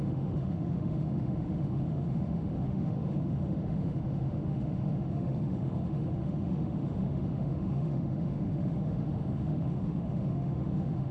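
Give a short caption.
Cabin noise inside a Boeing 747-8 in its climb: a steady low rumble of airflow and its four GEnx-2B engines, heard from a window seat.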